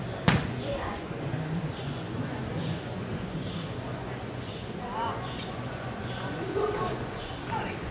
Fourni, Griechenland - Dorfplatz
Am Abend auf dem Dorfplatz. Die Insel ist Autofrei.
Mai 2003
Fourni, Greece, 9 May, ~16:00